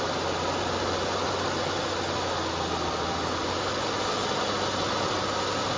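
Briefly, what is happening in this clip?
Off-road vehicle's engine running steadily at low speed while crawling up a dirt trail, its pitch shifting up and down a few times.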